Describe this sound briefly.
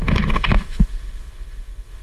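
Wet fishing net being hauled by hand over the side of a wooden boat.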